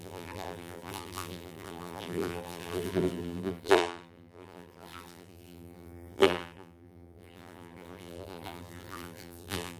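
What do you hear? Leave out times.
Goat meat being rinsed by hand in a basin of water and moved into a steel pot in the sink.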